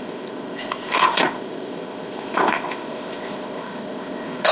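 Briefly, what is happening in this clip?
Dishes knocking and clattering on a tabletop as flour-coated pepper halves are handled and the plate is moved: a few separate sharp knocks.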